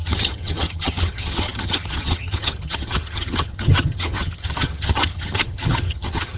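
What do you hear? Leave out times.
Digging at a tarantula burrow with a stick: dry soil scraping and crumbling and dead leaves crackling in quick irregular bits.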